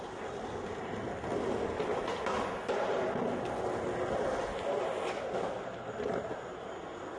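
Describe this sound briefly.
Skateboard wheels rolling on a concrete parking-garage deck.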